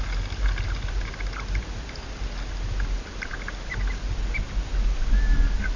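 Ducks giving many short, high calls scattered throughout, with one longer whistled call near the end, over a steady low rumble.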